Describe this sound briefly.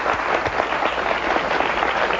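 Studio audience applauding, a dense patter of many hands clapping.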